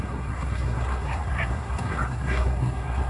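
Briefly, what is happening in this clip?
Domestic ducks quacking: a few scattered single quacks.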